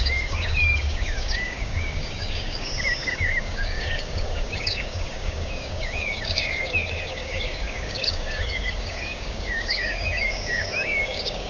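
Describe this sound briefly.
Black grouse lekking.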